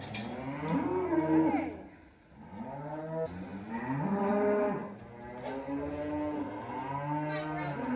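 Beef cattle mooing: three long calls, one after another, through the whole stretch.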